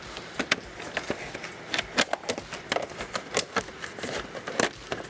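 Hard plastic engine-bay air intake duct and cover being worked loose by hand, giving a rapid, irregular run of sharp plastic clicks and knocks as its tabs pop free.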